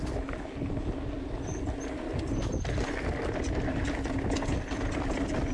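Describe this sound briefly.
Mountain bike rolling fast down a dry dirt singletrack: tyres rumbling over dirt and rocks, the bike rattling with scattered clicks, under a steady hum and wind on the handlebar-mounted microphone.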